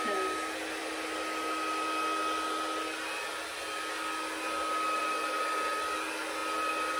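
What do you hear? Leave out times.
Handheld hair dryer blowing a steady stream of air.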